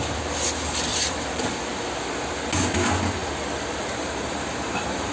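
Handling noise while working at the base of a refrigerator: soft rubbing and a few light clicks, then two sharp knocks about a quarter second apart around two and a half seconds in, over a steady low hum.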